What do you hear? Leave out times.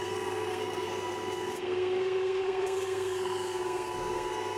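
A chef's knife blade is ground against the spinning wheel of an electric knife sharpener: the machine's motor hums steadily under a rasping grind.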